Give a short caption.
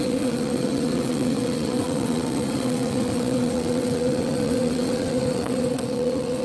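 Sikorsky UH-60 Black Hawk helicopter's twin turboshaft engines running steadily with the main rotor turning slowly: a loud, even turbine whine with two steady tones over a rush of noise.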